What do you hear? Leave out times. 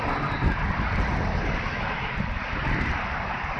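Steady drone of road traffic from the car lanes under the bridge walkway, mixed with wind rumbling on the microphone.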